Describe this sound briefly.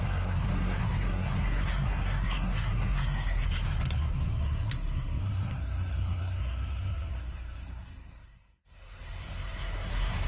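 John Deere tractor's diesel engine running steadily under load while pulling a seed drill across a field.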